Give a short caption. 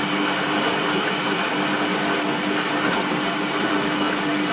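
Front-loading washing machine tumbling a load in foamy water.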